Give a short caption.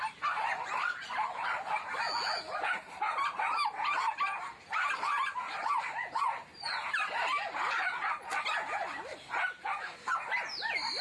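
Many small caged dogs barking and yapping all at once, their overlapping barks running together into a continuous din with no pauses.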